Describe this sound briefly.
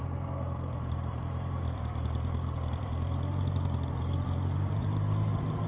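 Small tractor engine running steadily as the tractor drives along.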